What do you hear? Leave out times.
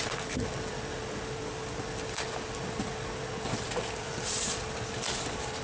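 Light clicks and small knocks, scattered and irregular.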